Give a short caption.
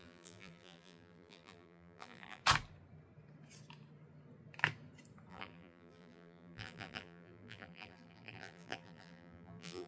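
Scattered plastic clicks, cracks and knocks as a car door speaker is worked free of its plastic mounting ring and the ring is handled and set down.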